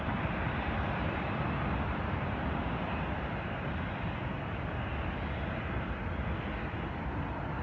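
Steady rush of a Boeing 737's jet engines at a distance as the airliner pulls away from its gate, an even noise with no distinct events.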